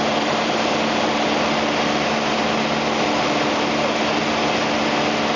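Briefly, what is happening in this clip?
Piper Cherokee Warrior II's four-cylinder Lycoming piston engine and propeller heard from inside the cabin, running at a steady, unchanging pitch in flight, with a constant rush of air noise.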